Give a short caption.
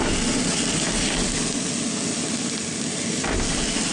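Steak sizzling in a frying pan on a camp stove, a steady crackling hiss, with a few sharp clicks along the way. It comes in several spliced takes, so the level jumps abruptly a few times.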